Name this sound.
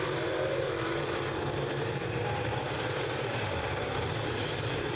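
race car engines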